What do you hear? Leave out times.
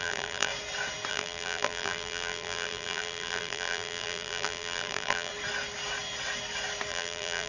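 Home-built drum coffee roaster running: a steady motor hum under the fast rattle and scrape of coffee beans tumbling in the turning drum, with a few sharp clicks.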